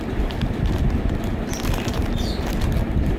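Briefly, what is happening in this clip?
Bubble wrap and a thin plastic bag crinkling and rustling in the hands, many small crackles, over a steady low rumble on the microphone.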